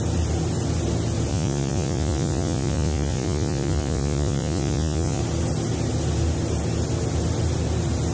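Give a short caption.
Paint spray booth's ventilation fans running: a steady mechanical drone with an even hiss over it.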